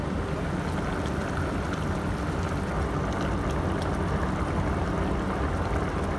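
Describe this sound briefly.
Chicken tinola broth boiling hard in a pot on a Geepas electric cooker running at 2000 W, a steady low hum under the bubbling.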